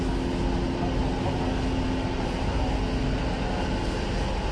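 Street ambience with a steady low hum from a running motor, fading a little near the end.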